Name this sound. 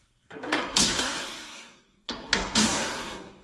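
power drill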